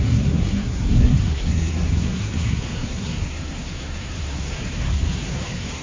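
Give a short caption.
Heavy autumn downpour hissing steadily.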